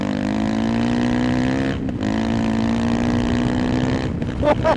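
Honda CRF300L's single-cylinder engine, breathing through a loud Dominator aftermarket exhaust with an ECU and airbox tune, accelerating hard. The pitch climbs, breaks briefly at an upshift about two seconds in, then climbs again through the next gear. Near the end a man's voice exclaims over it.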